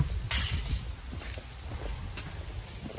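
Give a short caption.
Footsteps on concrete and rumbling handling noise from a handheld phone as the person carrying it walks.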